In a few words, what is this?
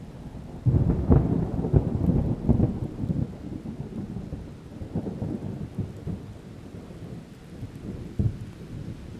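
thunderstorm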